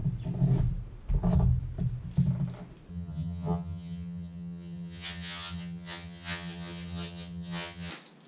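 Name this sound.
playing cards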